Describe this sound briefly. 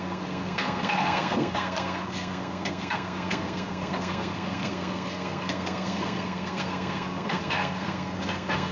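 Long metal ladle stirring in a large aluminium cooking pot of gravy.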